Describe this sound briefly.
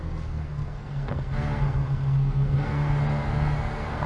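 Porsche 944 Spec race car's four-cylinder engine running hard at racing speed, heard onboard. Its pitch climbs and falls through the gears.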